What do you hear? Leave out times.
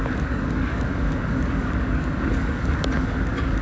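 Small stepper motor running continuously as it steps a clock hand around, giving a steady low buzz.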